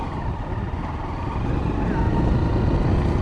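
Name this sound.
motorcycle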